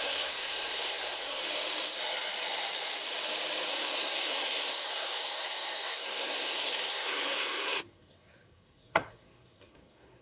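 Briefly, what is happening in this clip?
Belt grinder running while curved knife-handle pieces are pressed against the abrasive belt and shaped.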